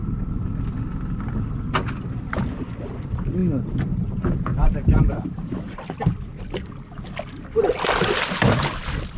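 A hooked fish splashing at the water's surface for about a second and a half near the end, as it is hauled up on a hand line beside the boat. A steady low rumble runs underneath.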